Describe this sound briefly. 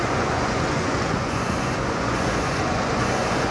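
Steady wind rushing and buffeting over the microphone high up in open air.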